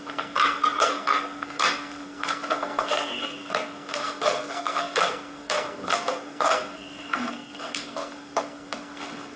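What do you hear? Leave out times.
Thin plastic drink bottle being cut open with a pen knife: irregular crackles and clicks of the plastic as the blade works through it, over a steady low hum.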